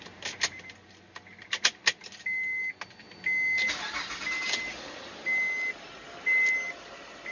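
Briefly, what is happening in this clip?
A few clicks.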